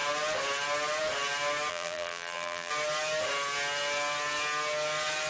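Mercedes-Benz Formula 1 engine running at high revs. Its high-pitched note climbs steadily and drops back sharply a few times, as the revs rise and fall.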